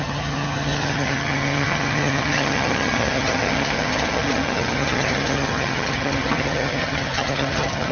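Jeep Wrangler TJ engine running steadily at low revs as the Jeep crawls over rock with its suspension flexed, with a few sharp knocks near the end.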